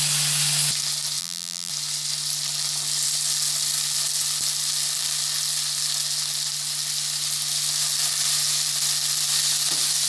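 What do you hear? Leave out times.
Cut flat beans (chikkudukaya) sizzling in hot oil in a steel pan, with a steady frying hiss.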